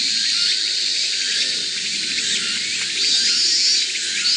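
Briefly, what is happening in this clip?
Chorus of cicadas shrilling in quick pulsing phrases that now and then run together into a steady buzz.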